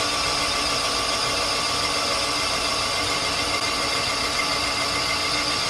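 Rottler boring bar running as it bores a cylinder of a Chevy small-block V8 block: a steady, high-pitched machine whine made of several constant tones, starting abruptly a moment in.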